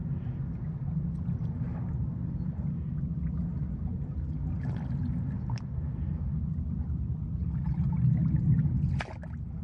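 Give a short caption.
Seawater washing and trickling around shoreline rocks.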